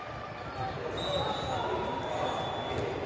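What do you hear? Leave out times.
Busy indoor volleyball hall: a steady hubbub of players' and spectators' voices, volleyballs thudding off hands and the hardwood floor across several courts, and a few brief high squeaks.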